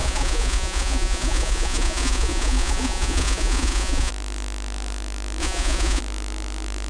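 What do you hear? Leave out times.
Steady electrical hum and hiss, with a strong low mains-frequency buzz and no distinct events.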